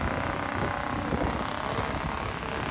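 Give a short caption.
Heavy off-road truck engines running under load as the trucks churn through deep mud, a continuous loud engine drone whose pitch shifts up and down.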